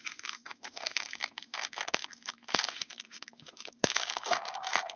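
Foil wrapper of a football trading-card pack being torn open and crinkled by hand: a dense run of crackles and small snaps, louder in the second half.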